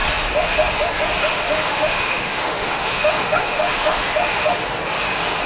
came across this small concrete building with a intense sound of flowing water. recorded at the door of the building.